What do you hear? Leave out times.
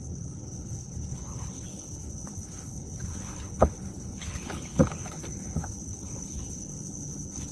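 Steady high-pitched drone of insects, with a few sharp clicks scattered through.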